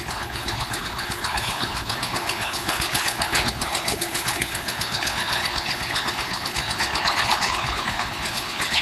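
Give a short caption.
A small engine running steadily in the background.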